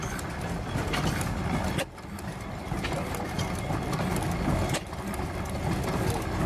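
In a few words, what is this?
gas engine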